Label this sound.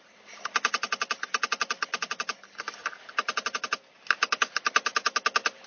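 hammer on anvil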